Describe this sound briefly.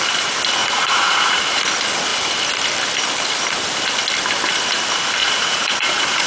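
Underwater sound through a camera's waterproof housing.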